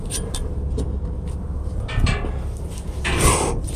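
Climbing a metal wall ladder with a handheld camera: light clicks and scuffs of hands on the steel rungs over a steady low rumble of handling noise, with a longer rush of noise near the end.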